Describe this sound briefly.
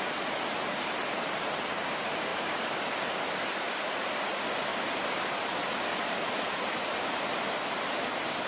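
Waterfall: water pouring over rock ledges and falling into a plunge pool, a steady, unbroken rush.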